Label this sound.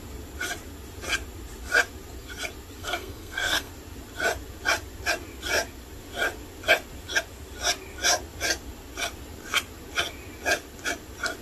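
fountain pen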